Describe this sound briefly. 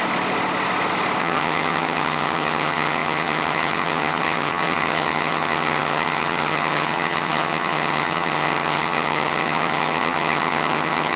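Class 14 diesel-hydraulic locomotive's Paxman Ventura engine working hard as the locomotive gets under way, heard from the cab window.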